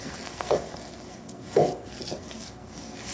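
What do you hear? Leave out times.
Cheddar ale biscuit dough being folded and combined in a mixing bowl, with soft scraping and clicks.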